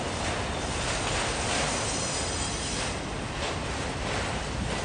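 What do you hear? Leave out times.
A loaded autorack freight train rolling past close by: a steady rumble and rattle of steel wheels on the rails, with a few faint high wheel squeals.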